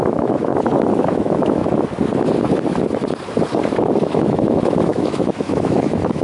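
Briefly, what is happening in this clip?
Wind buffeting the microphone in gusts over water rushing and slapping along the hull of a small sailing dinghy under way in choppy water.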